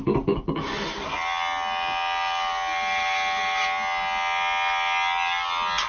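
Electric hair clippers buzzing steadily during a haircut. A few brief clicks come first, the buzz starts about one and a half seconds in, and it cuts off abruptly at the end.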